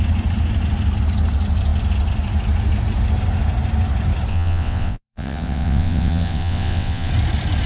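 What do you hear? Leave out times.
Air-cooled flat-four engines of vintage VW Beetles running at low speed as the cars roll past one after another, a steady low rumble.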